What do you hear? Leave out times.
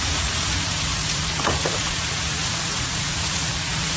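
Chicken pieces, zucchini and squash sizzling steadily on a Blackstone steel flat-top griddle.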